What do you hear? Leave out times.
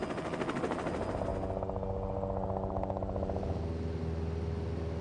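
Helicopter in flight: a fast, even rotor chop over a steady low engine drone.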